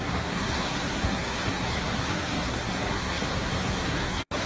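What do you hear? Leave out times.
A steady, even rushing noise that sounds like running water.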